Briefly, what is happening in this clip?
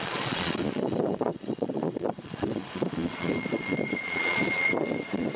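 Class 59 diesel locomotive's EMD 16-cylinder two-stroke engine running as it hauls a freight train slowly over curved pointwork.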